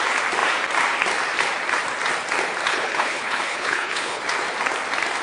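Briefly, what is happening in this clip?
Audience applauding.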